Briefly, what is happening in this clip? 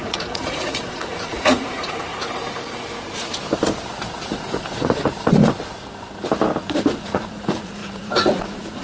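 Scattered soft knocks, clicks and rustles of a handheld camera being moved about, at an irregular pace.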